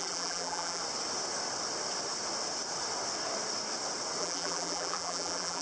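Heavy rain pouring down onto a flooded street, a steady, even hiss.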